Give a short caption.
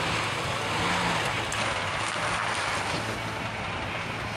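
Old truck engine running at a steady idle, a low rumble.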